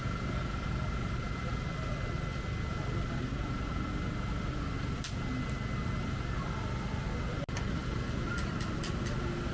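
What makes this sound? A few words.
machine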